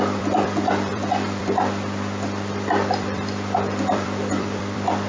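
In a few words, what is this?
computer mouse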